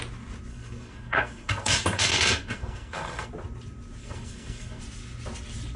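Brief clatter of hard objects being handled: a quick cluster of sharp knocks and clicks from about one to two and a half seconds in, then a few lighter ticks, over a steady low hum.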